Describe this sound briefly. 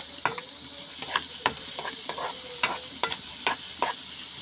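Sliced onions and garlic sizzling in hot oil in a metal wok, with a utensil clinking and scraping against the pan as they are stirred.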